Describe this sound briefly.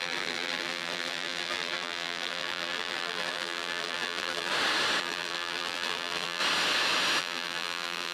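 Twin rear-mounted Rolls-Royce AE 3007 turbofans of an Embraer Legacy business jet running at taxi power: a steady jet whine over a rushing noise.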